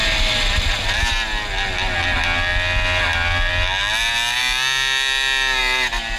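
Go-kart engine fitted with a stinger exhaust, heard onboard at speed with wind on the microphone. The revs fall off going into a corner and climb again on the way out, then dip and swing up and down through another bend before rising near the end.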